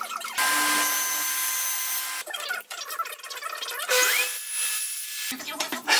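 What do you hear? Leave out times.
Handling clatter at a Festool table saw, broken by two short stretches of a steady motor run.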